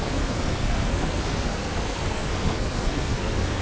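Steady, even hiss: the background noise of the lecture recording, with no change through the pause.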